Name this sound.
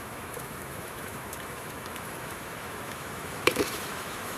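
campfire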